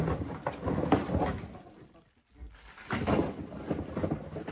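Thin plastic packaging bag crinkling and rustling as bagged plastic bottles are handled and pulled out of a cardboard shipping box. It comes in two stretches of handling with a short pause about two seconds in.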